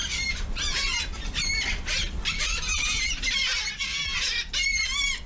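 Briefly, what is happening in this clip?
A flock of seagulls calling close by, many overlapping squawks in a dense, constant chorus.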